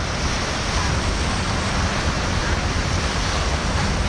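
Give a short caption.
Steady wind rumbling on the microphone over the wash of breaking waves and surf.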